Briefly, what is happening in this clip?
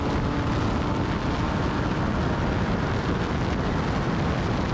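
Steady wind noise on the microphone of a Kawasaki ZX-10R inline-four sportbike at high speed.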